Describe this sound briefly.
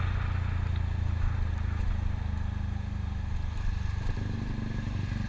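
Yamaha Cygnus scooter's 125 cc single-cylinder four-stroke engine running under way.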